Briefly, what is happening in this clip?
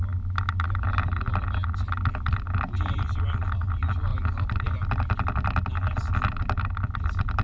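Cabin noise inside a moving BMW M5: a steady low drone from the twin-turbo V8 engine and the tyres, with rapid short crackles over it.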